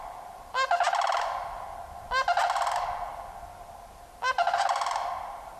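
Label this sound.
animal call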